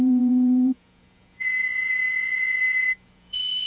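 Audiometer hearing-test tones: a series of steady pure beeps, each about a second and a half long with short gaps between, stepping up in pitch from a low hum to a high whistle-like tone and each a little quieter than the one before.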